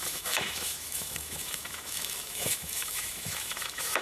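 Kitchen knife cutting through a peeled green papaya and scraping along its seed cavity, with a sharp knife tap about half a second in. Near the end comes a quick cluster of heavier knocks as the knife and cut papaya pieces hit the wooden board.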